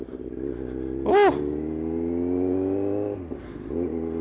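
Motorcycle fitted with an aftermarket exhaust accelerating, its engine note rising steadily for about two seconds and then falling away as the throttle closes. A brief loud sound comes just before the rise.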